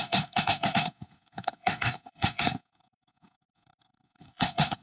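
Plastic keypad buttons of a Satlink WS-6906 handheld satellite finder clicking as the arrow and OK keys are pressed to enter letters. A quick run of clicks comes in the first second and a few more follow. After a pause of about two seconds, a few more come near the end.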